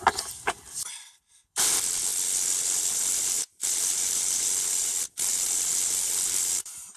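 Cordless half-inch impact driver with a 22 mm high-mass impact socket hammering on a crankshaft pulley bolt in three runs of about one and a half to two seconds each; the bolt does not come loose. A few knocks come first as the socket goes onto the bolt.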